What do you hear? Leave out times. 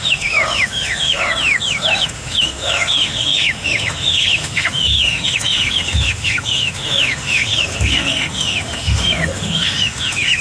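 A flock of young chickens peeping and cheeping without pause, many short high calls each sliding down in pitch, while they feed on leafy greens.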